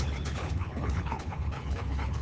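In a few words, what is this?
dog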